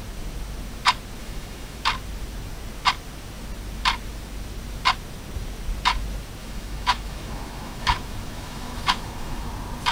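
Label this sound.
clock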